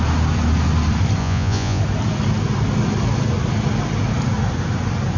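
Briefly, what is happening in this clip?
Steady background noise throughout: an even hiss over a low, constant hum.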